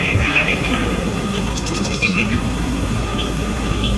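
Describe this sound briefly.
Greater yellowlegs calling: short, clear, falling notes in quick runs of two or three, repeated again and again.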